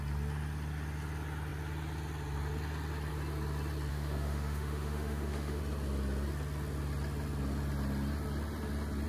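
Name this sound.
bulldozer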